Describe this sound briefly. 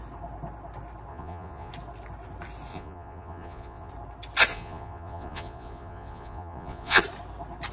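Insects chirring steadily in a high, even drone.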